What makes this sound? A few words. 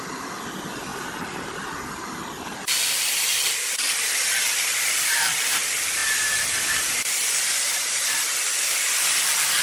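angle grinder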